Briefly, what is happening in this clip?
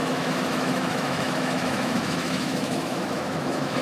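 A tracked mobile rock crusher and the excavator feeding it run together: a steady diesel machinery drone with a constant low hum.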